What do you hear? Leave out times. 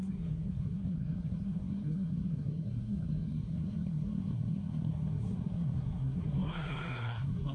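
Lamborghini Huracán EVO's V10 running at idle as the car creeps forward at walking pace, a steady low rumble.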